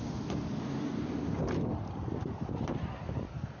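Handling noise and footsteps around a MAN TGE van as its passenger cab door is opened, with one loud clunk a little under two seconds in and a few sharper clicks.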